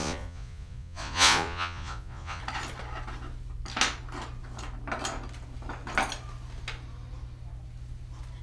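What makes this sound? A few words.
file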